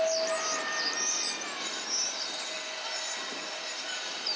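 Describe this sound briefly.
Blackpool Centenary-class tram 648's steel wheels squealing against the rails as it takes a curve in the track. The squeal comes as several drawn-out, high-pitched notes that start and stop.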